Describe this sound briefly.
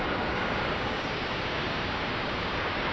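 Steady rushing wind noise over the on-board camera's microphone as the RC P-47D flies.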